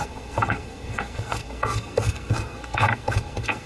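A stiff brush scrubbing across the teeth of a D.A.M. Quick 441N spinning reel's main gear, a string of short, uneven scratchy strokes. It is scouring out old dried grease and dirt packed between the teeth.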